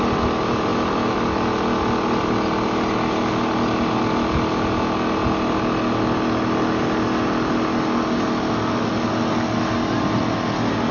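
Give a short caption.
Small electric water pump of a solar pump unit running with a steady hum while it primes, drawing water up the intake hose before any reaches the outlet.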